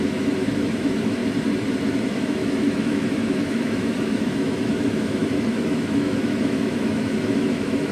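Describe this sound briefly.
A kitchen appliance motor running with a steady hum.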